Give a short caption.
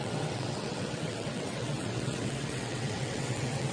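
Automatic car wash heard from inside the car.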